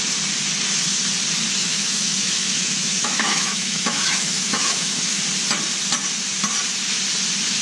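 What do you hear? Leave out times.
Chorizo, refried beans and cubed bacon sizzling steadily on a hot steel flat-top griddle.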